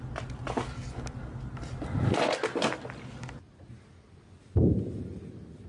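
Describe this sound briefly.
Handheld on-site field sound over wreckage.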